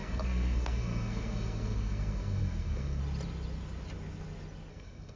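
A low, steady rumble with a hum, broken by a few sharp clicks, fading out over the last two seconds.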